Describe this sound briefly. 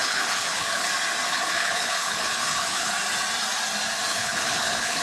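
LNER A4 class Pacific steam locomotive No. 4464 Bittern standing with a steady hiss of steam, with no exhaust beats.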